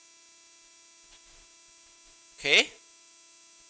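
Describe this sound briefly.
A steady electrical hum with several evenly spaced overtones, picked up by the recording.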